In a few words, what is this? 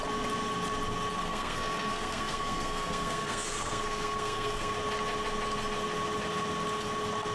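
machine hum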